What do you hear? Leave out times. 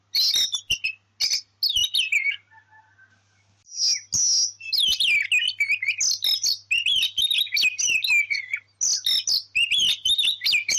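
Oriental magpie-robin (kacer) singing: a loud, continuous run of varied whistled phrases and sharp chattering notes.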